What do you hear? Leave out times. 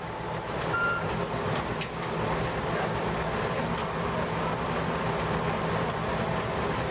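Heavy diesel construction machinery running steadily, a continuous engine drone.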